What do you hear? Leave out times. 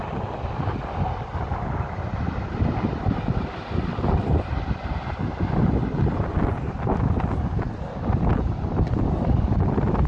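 Wind buffeting the microphone in uneven gusts.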